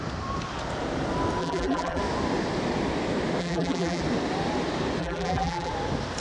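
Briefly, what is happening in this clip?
Ocean surf washing onto the beach, with wind buffeting the microphone.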